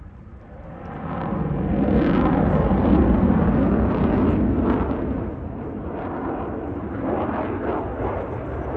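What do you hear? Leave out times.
Single-engine F-16 fighter jet in a display flight. The engine noise swells early, stays loud.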